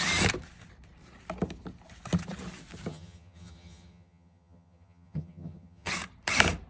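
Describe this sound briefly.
Cordless drill boring a hole through a plastic motorcycle fairing piece, run in short bursts.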